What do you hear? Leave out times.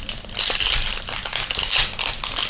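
Silver foil card-pack wrappers crinkling and tearing as hockey card packs are opened by hand, with cards rustling.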